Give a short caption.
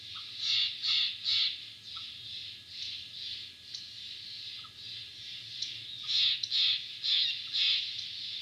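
Steller's jay calling: runs of harsh, quickly repeated high notes, several times over.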